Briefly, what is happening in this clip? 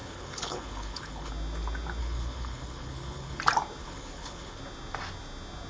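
Scottish terrier blowing bubbles in water: irregular short bursts of bubbling.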